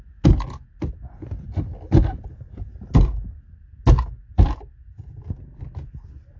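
A plastic BMW dashboard trim panel being pressed and knocked by hand onto its press-fit clips: a string of about seven sharp knocks and clicks, stopping about four and a half seconds in.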